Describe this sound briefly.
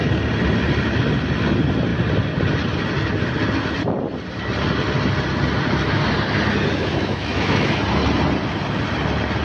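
Motorcycle engine running steadily while riding, over a constant rush of wind and road noise.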